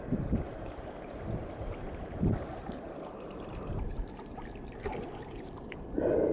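Crawler-type topwater lure gurgling and splashing across the water surface as it is retrieved. Near the end comes a louder splash lasting about a second and a half, as a fish strikes at the lure and misses it.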